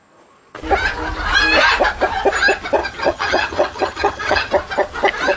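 A flock of hens clucking in quick short calls, about four a second, starting about half a second in after a silent gap.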